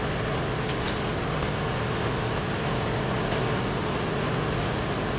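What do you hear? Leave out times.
Steady running noise of a computer-room air-conditioning unit's fans.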